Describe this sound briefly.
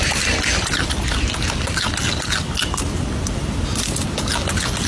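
Golden snub-nosed monkey eating, with irregular small crunching clicks from its mouth and hands on the food over a steady low rumble.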